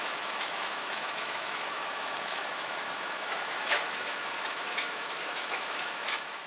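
Spring-tine cultivator and crumbler roller dragging through dry, stony soil: a steady dense rattle and hiss peppered with clicks of stones and clods against the steel, with a couple of sharper clacks. It cuts off abruptly near the end.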